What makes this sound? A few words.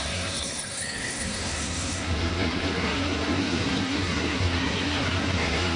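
freight train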